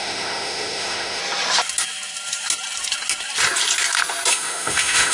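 A wallet and paper money being handled: three sharp clicks about two-thirds of a second apart, then a run of small crackles and rustles.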